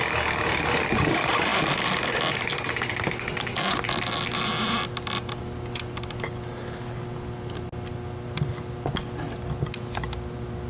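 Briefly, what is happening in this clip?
Electric bike's 1600 W mid-drive motor whining at high speed through the chain and gears with the rear wheel off the ground.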